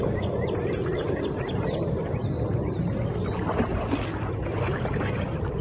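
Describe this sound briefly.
Steady swishing and sloshing of river water around a person's legs as they wade through a current in rubber hip waders.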